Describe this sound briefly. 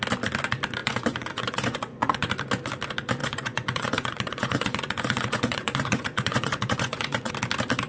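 Fast touch-typing at over 100 words a minute on a Satan GH60 60% mechanical keyboard with light 35 g Gateron Clear linear switches and ABS doubleshot keycaps.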